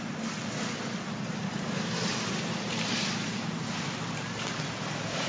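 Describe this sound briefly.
A steady low hum, with outdoor background noise.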